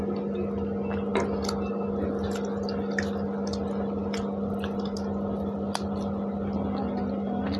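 Eating by hand: fingers squishing and mixing chicken pulao, with chewing and scattered small wet clicks. A steady low hum runs underneath.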